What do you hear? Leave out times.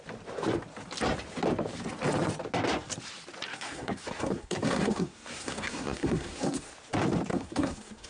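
A cardboard box being handled and opened, and a two-burner propane camp stove sliding out of it and set down on a pickup tailgate: repeated irregular thunks, scrapes and cardboard rustles.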